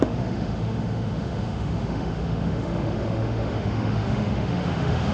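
Steady low engine rumble, with a single sharp click about a third of half a second in.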